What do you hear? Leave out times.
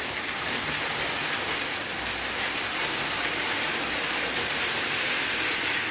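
Pre-war American Flyer O gauge electric train running forward around three-rail track.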